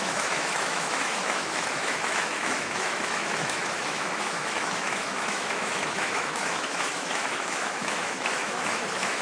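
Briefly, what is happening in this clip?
A large concert audience applauding loudly.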